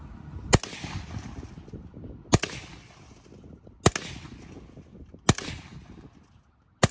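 Five single rifle shots from an AR-style rifle, spaced about one and a half seconds apart, each with a short echo.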